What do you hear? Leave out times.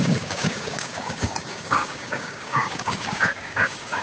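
Dog panting in quick, even breaths.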